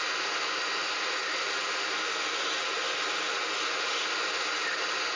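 Hot air gun blowing a steady hiss of air onto a plastic camera cover to soften the glue holding it on.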